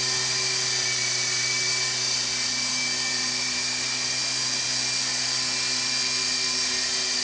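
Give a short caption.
Micro electric RC helicopter (5#5 Nano Lama) in flight.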